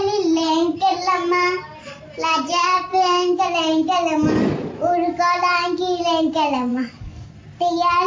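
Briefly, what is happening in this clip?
A young child singing in a high voice, holding steady notes in short phrases with brief pauses.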